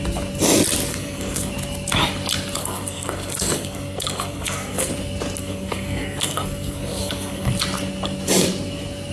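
Close-miked chewing and wet mouth sounds from eating rice mixed with sisno (stinging nettle) by hand, with fingers squishing rice against a steel plate. Many short smacks and clicks, two louder ones about a second in and near the end, over a faint steady hum.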